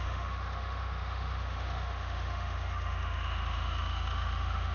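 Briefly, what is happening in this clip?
Farm tractor's engine running steadily as it pulls a tillage implement through orchard soil.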